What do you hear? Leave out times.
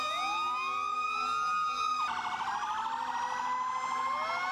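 Several fire engine sirens sounding at once, their wailing pitches rising and falling out of step with one another.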